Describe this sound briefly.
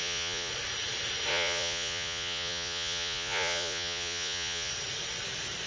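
Robert Dollar Co. No. 3 steam locomotive standing with steam hissing steadily from under it.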